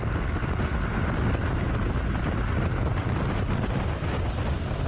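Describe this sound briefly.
Wind buffeting the microphone of an action camera on a drift trike during a fast downhill run, mixed with road noise from the trike's wheels on wet asphalt. The sound stays steady and loud without a break.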